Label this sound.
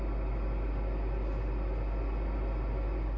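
truck engine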